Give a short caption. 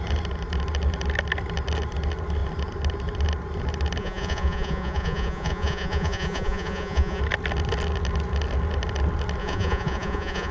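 Wind rushing over the microphone and road-bike tyre noise on a fast descent, growing louder as speed builds towards about 53 km/h, with a few sharp clicks from road bumps.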